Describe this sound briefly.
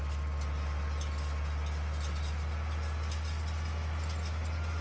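Tractor engine running steadily at a constant speed with a strong low hum while it pulls a side-delivery hay rake through cut hay, with faint light rattling from the rake.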